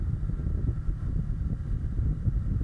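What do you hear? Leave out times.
Wind buffeting the microphone on a moving Kawasaki Versys 650, a steady choppy low rumble, with the bike's parallel-twin engine running underneath.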